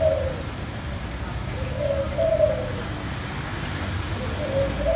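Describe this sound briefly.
A dove cooing.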